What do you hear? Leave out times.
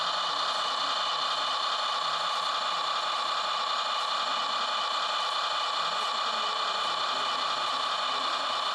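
Steady, unchanging mechanical whir with a humming tone from radio-controlled model construction machines at work, a model wheel loader loading a model truck.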